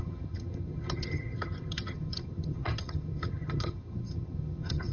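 Foam adhesive dimensionals being peeled off their sheet and pressed onto a paper tag: faint, scattered sharp clicks and ticks, one or two a second.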